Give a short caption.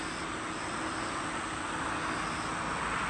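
Insects calling.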